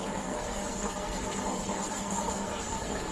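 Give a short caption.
Water running and bubbling steadily in a goldfish aquarium, with a faint steady hum beneath it.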